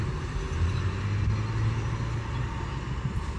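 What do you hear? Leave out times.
Diesel engine of a coke-laden dump truck running with a steady low rumble as the truck moves slowly past.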